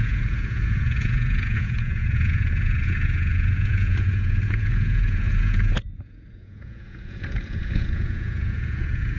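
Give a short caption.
Can-Am ATV engine running steadily as the quad rides along a trail.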